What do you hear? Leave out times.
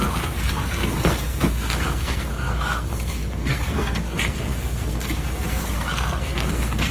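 Water splashing in a plastic kiddie pool as two small dogs jump and paddle through the spray of its fountain.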